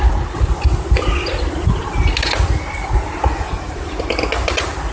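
Scandi-ground blade of a Cudeman 148M bushcraft knife cutting into a dry hazel stick while carving a notch: crisp clicks and snaps of the edge biting the wood, a quick cluster about halfway through and a few more near the end.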